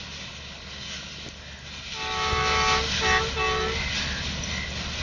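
Horn of a Pakistan Railways ZCU-20 diesel-electric locomotive, heard from far off, sounding one long blast and then two short ones about two seconds in, over the low rumble of the train running away down the track.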